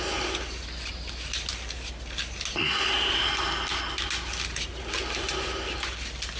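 Nylon trimmer line being wound by hand onto the plastic spool of a Husqvarna 525RX trimmer head: faint rubbing of line on plastic with scattered small clicks and ticks, and one louder brief sound about two and a half seconds in that fades over about a second.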